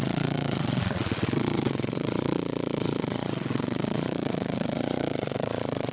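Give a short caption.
Motorcycle engine pulling a loaded trailer through a muddy stream crossing.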